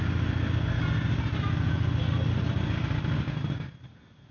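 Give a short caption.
Small engine running steadily with a low, evenly pulsing rumble.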